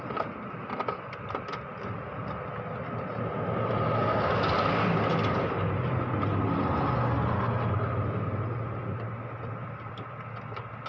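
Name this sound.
vehicle engine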